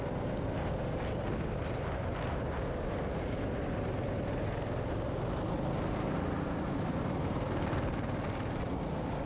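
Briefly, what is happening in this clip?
Go-kart's small petrol engine running at speed, its note rising and falling with the throttle through the corners.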